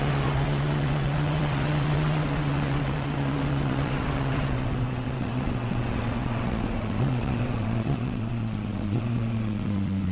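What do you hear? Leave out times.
Motorcycle engine under way at a steady speed.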